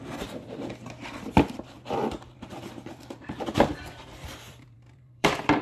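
A cardboard model-kit box being opened and handled: cardboard rubbing and rustling, with sharp knocks and taps about one and a half seconds in, near four seconds, and twice close to the end.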